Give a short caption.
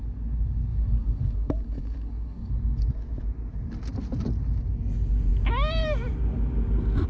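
Steady low rumble of wind and water on a small open boat, with a few sharp clicks and knocks of handling as a fish is unhooked.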